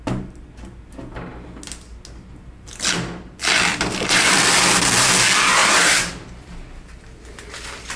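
Protective plastic film being peeled off the clear side-panel window of an NZXT Source 530 computer case. Small crackles come first, then a loud, even peeling noise from about three and a half seconds in, lasting about two and a half seconds.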